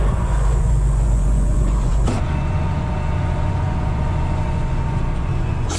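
Semi truck's diesel engine running, heard from inside the cab, its low note changing about two seconds in. Near the end a loud hiss of air from the truck's air brake system as the brakes are set.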